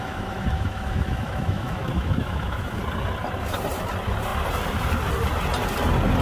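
Kubota M6040 SU tractor's diesel engine running steadily, getting a little louder about six seconds in.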